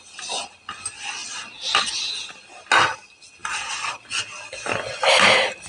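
A hand mixing crumbly biscuit dough in a stainless steel bowl: irregular rubbing and scraping of dough and fingers against the metal, with a few sharper knocks, the loudest about five seconds in.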